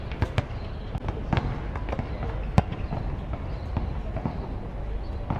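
Basketballs bouncing on an outdoor hard court: irregular sharp knocks, a few a second at most, over a steady low rumble.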